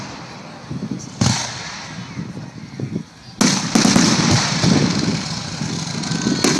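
Aerial firework shells bursting overhead: sharp booms, each followed by an echoing rumble. One comes about a second in, then a rapid cluster of three or four a little past the middle, and two more close together near the end.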